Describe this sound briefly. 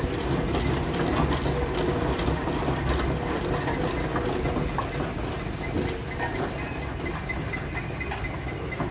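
Steam traction engine driving past close by: a steady low running rumble with steam hiss and scattered clanks and knocks from its gearing and steel-cleated wheels.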